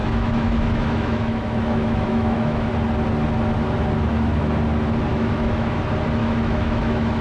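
Steady machine hum with a constant low tone and an even hiss over it, holding at one level throughout.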